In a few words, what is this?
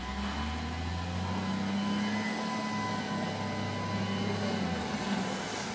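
wheel loader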